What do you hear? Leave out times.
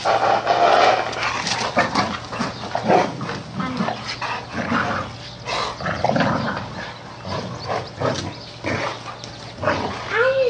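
Two dogs play-fighting, making bursts of vocal noise as they wrestle.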